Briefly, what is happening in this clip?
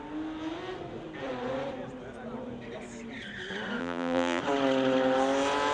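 BMW E36 coupe's engine revving hard, its pitch rising and falling again and again with the throttle and gear changes, with tyres squealing as the car slides round the cones.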